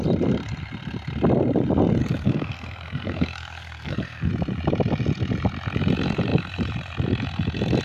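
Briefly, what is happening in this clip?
Two diesel farm tractors, a Sonalika DI 50 Sikander and a Powertrac Euro 50, running as they work the field at a distance. Their engines give a steady hum.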